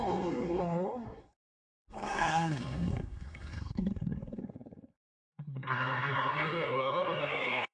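Recorded dinosaur roars, three in a row separated by short silent gaps: long, growling pitched calls whose pitch bends and falls.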